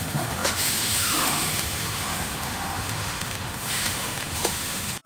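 Marinated duck pieces sizzling on a wire grill over charcoal, with a few sharp metallic clicks of tongs against the grate. The sound drops out for an instant a little past five seconds in.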